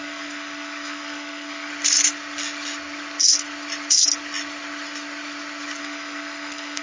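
Hard plastic puzzle parts clicking as they are handled and fitted: a few short, sharp clicks about two, three and a half and four seconds in, over a steady faint hum.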